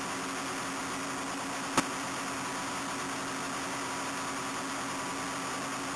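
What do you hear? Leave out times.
SAMSON raspberry harvester running steadily, its engine and shaking machinery giving a constant mechanical hum.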